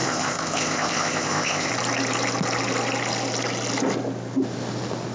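Refrigerator door water dispenser running faintly into a cup, then stopping with a click about four seconds in.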